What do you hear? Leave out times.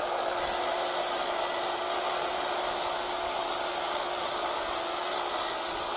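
Small 8-amp electric chainsaw with a 14-inch bar cutting through a hardwood railroad tie: a steady motor whine with the chain rasping through the wood.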